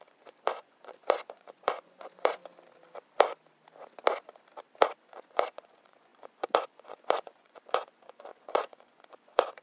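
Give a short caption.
Hand-embroidery needle piercing fabric stretched taut in an embroidery hoop, with the thread drawn through after it.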